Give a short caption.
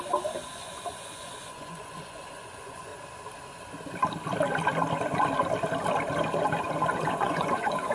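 Underwater bubbling from a scuba diver's exhaled breath through the regulator: crackling bubble streams in long stretches, with quieter gaps between.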